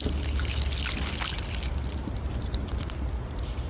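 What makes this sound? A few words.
fishing reel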